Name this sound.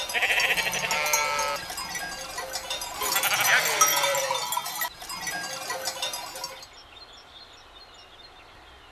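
sheep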